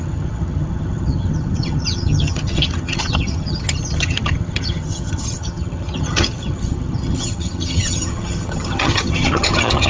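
Radio-controlled scale crawler truck crawling slowly up a kerb onto grass: a faint low electric motor and drivetrain hum with scattered light clicks from tyres on grit, more frequent near the end.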